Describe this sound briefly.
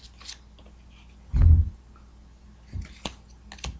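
Cardboard trading cards being flipped and slid off a stack by hand, with a few light clicks and snaps.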